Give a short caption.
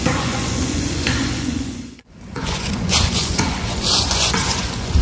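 Chicken sizzling on a cast-iron grill pan over a wood fire. After a break, dry fallen leaves and sticks crunch and crackle.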